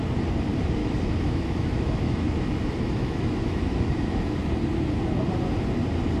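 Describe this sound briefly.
Running noise inside the cabin of a JR Central 313 series electric train at speed: a steady, even rushing of wheels on rail with a faint low hum underneath.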